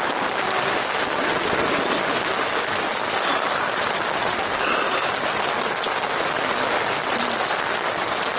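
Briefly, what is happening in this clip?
Steady heavy rain from a sudden shower falling on a camping tent.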